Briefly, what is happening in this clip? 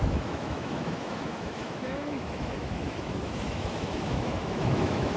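Sea waves washing against the concrete blocks of a breakwater, with wind buffeting the microphone.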